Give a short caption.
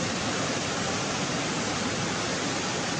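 Steady rush of a fast-flowing river running over rocks.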